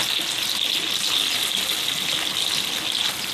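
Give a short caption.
Food frying in hot oil in a pan.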